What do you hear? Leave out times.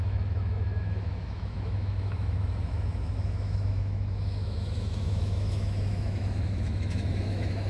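Diesel freight locomotive engine running with a steady low rumble.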